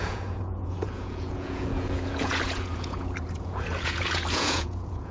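Shallow river water sloshing and splashing around a landed coho salmon in the shallows, with the loudest splash about four seconds in, over a steady low rumble.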